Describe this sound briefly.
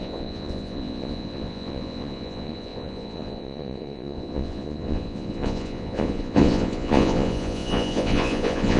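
Inside a BKM 802E electric vehicle under way: a steady high whine from the electric drive, a lower whine that slowly falls in pitch, and several knocks and rattles over the road.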